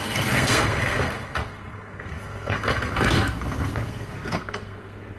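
Dishwasher racks being moved, rattling and clattering with their dishes and cutlery, in two bursts of about a second and a half each.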